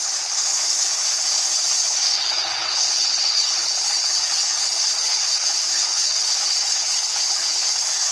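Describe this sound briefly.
Large vertical band saw running in a sawmill while wood slabs are cut, a loud high-pitched hiss over a steady hum.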